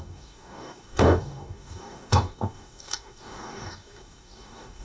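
Kings County camp axe chopping kindling from a block of hard, knotty firewood: four or five sharp chops at uneven intervals, the loudest about a second in and another near the end.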